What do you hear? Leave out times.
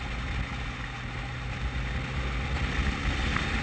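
Motorcycle engine running at a steady road speed under loud wind rush on the microphone.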